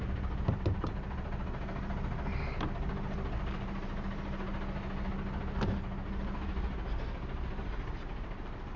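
Heavy diesel truck engine idling steadily, with a few sharp clanks and knocks as ratchet straps and tools are pulled out of a metal side locker.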